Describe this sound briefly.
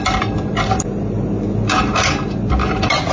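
Kitchen sounds of preparing crabs: scattered sharp clicks and knocks of hard shells and ice against a wooden board and a glass bowl, and liquid poured from a glass bottle into the bowl, over a steady low hum.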